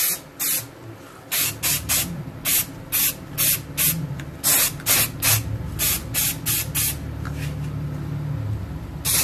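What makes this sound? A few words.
spray can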